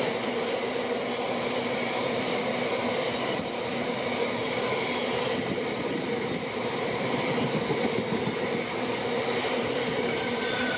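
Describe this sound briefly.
A GB Railfreight Class 66 diesel freight train passing.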